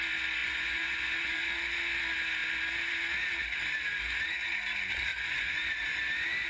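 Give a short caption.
Off-road race buggy's engine running at speed, loud and close to the onboard camera.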